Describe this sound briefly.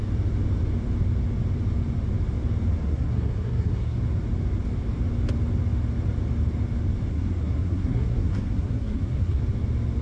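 Steady road and engine noise heard inside a Hyundai Elantra's cabin at highway speed: a continuous low rumble of tyres on the road with a faint hum.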